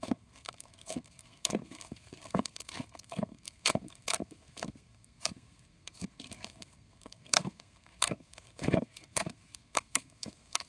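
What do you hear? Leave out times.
Clay slime being kneaded and squished by hand, giving rapid sticky clicks and pops.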